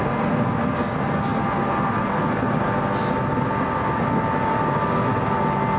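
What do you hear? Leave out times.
Electric train running at a steady speed, heard from inside the front car.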